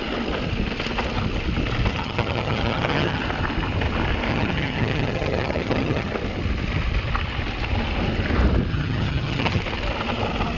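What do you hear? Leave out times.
Wind buffeting the action-camera microphone as a mountain bike rides fast downhill on a dirt and gravel trail, with tyres crunching and the bike rattling over bumps.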